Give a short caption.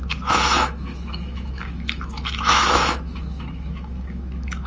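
A person chewing and biting food close to the microphone, with about six louder short crunching bursts spread through and small mouth clicks between, over a steady low hum.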